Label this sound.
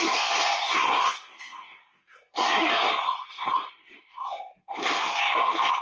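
cocktail shaker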